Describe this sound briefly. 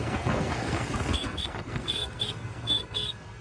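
A vehicle horn honking in quick double beeps, about seven pairs in a row, over the running motorcycle engine and wind rush of riding on a highway.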